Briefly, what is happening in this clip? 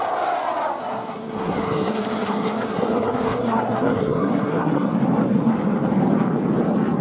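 McDonnell Douglas F-15E Strike Eagle's twin jet engines, loud and continuous as the jet flies low past overhead.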